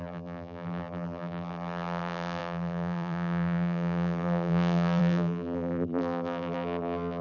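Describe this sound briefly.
Suzuki Swift rally car's four-cylinder engine at full throttle on a tarmac rally stage. The note climbs steadily through each gear and drops at each upshift or lift for a corner, several times over. The engine note jumps abruptly a few times.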